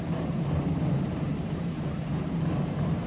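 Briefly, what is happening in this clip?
Copper shredding line running.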